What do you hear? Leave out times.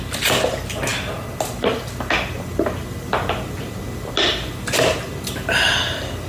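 Someone drinking from a plastic bottle.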